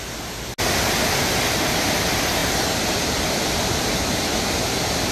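Steady rushing of river water, a noise with no distinct events. About half a second in it cuts out for an instant and comes back louder.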